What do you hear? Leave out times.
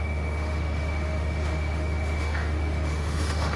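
Canon imageRUNNER ADVANCE C5200-series colour laser copier running a print job, feeding a sheet of plastic paper from its bypass tray.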